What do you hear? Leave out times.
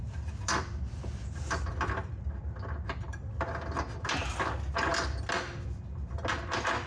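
Hitch carriage bolt and spacer plate clinking and rattling against the steel frame rail as they are fished through the frame's access hole.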